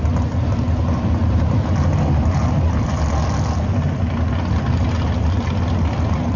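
1966 Pontiac GTO drag car's V8 engine idling with a loud, steady low rumble as the car creeps forward at the strip.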